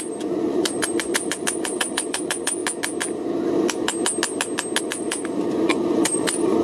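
Hand hammer striking a hot damascus blade on a small anvil: rapid blows, about five a second, in runs with short pauses, each blow ringing high. A steady rushing noise runs underneath.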